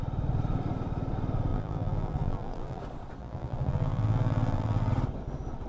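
A Royal Enfield Meteor 350's single-cylinder engine running as the bike is ridden at road speed, with a steady low pulsing. It eases briefly about two and a half seconds in, then picks up again.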